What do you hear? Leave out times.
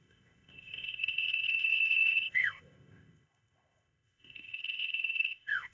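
Common iora whistling.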